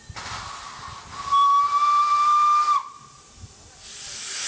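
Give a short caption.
Narrow-gauge steam locomotive's whistle: a short toot.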